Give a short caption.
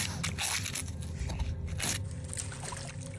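A dog digging in snow and wet earth with its front paws.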